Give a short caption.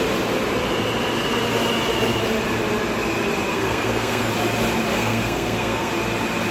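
An R160 New York City subway train approaches through the tunnel and pulls into the station.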